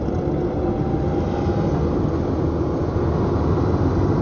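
Steady low rumble of a car heard from inside its cabin: engine and road noise.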